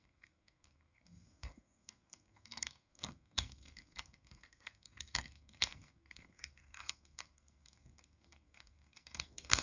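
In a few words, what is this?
puzzle pieces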